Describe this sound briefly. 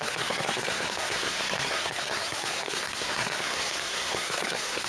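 Heavy rain falling, a dense hiss of countless drops pattering close by, with a low rumble now and then. The sound cuts out briefly several times.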